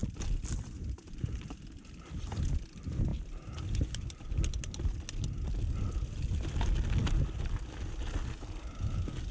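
Mountain bike rolling fast down a rough dirt trail, with a heavy rumble of wind on the helmet-mounted microphone and scattered clicks and rattles from the bike over the ground, thickest about three and a half to four and a half seconds in.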